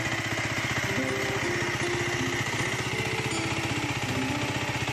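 Race GSR 125 motorcycle's engine idling steadily, a rapid, even pulse from the exhaust.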